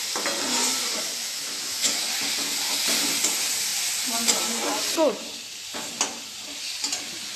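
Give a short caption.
Broccoli stir-frying in a steel pan, sizzling steadily, while a metal spatula scrapes and knocks against the pan in irregular strokes.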